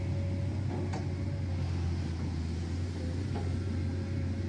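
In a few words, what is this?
excavator engine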